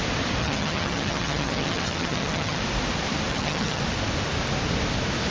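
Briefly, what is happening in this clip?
Rushing water of a waterfall: a steady, even noise with no let-up.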